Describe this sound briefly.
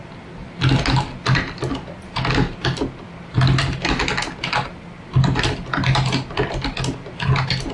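Fast touch-typing on a Logitech MK850 wireless keyboard: loud key clicks in quick runs of several strokes, one run per word, with short gaps between them.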